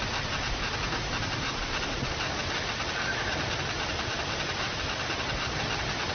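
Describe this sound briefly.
Steady rush of wind and water aboard a racing sailboat under way.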